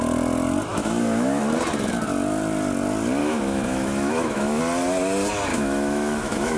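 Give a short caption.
Dirt bike engine revving up and down again and again as the rider works the throttle on a climbing singletrack trail.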